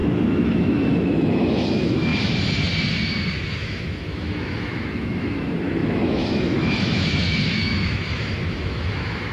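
Boeing 747SP's four turbofan engines at takeoff power during the takeoff roll and liftoff: a steady jet roar with a high whine that slowly falls in pitch, growing louder twice.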